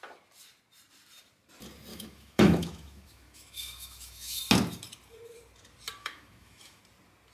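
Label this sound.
tools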